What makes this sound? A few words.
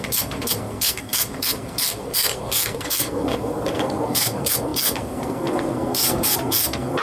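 spray can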